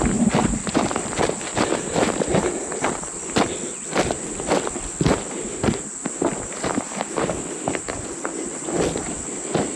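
Footsteps through grass and leaf litter, about two steps a second with uneven strength, over a steady high-pitched insect drone.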